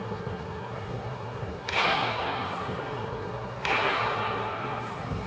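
Two sharp clacks of wooden bokken striking each other, about two seconds apart, each ringing out in a large reverberant hall, over a steady low hum of the hall.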